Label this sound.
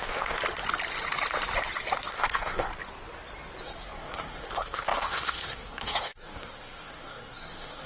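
fish splashing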